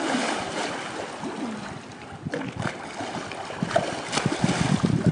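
Water splashing and churning as a child swims in a pool, with a run of quick small splashes through the second half.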